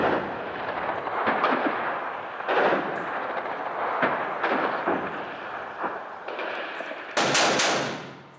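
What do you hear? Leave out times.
Sustained gunfire in street fighting: repeated shots from rifles and machine guns.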